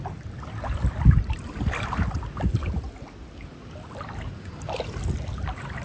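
Shallow river water sloshing and splashing in uneven surges as a person wades and sweeps a metal detector's search coil through it underwater.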